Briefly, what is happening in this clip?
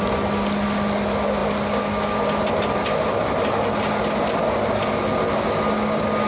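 Tokyu 8500 series electric train running at high speed, its traction motors and gears giving a loud steady whine that rises slowly in pitch as the train keeps accelerating toward its 110 km/h top speed.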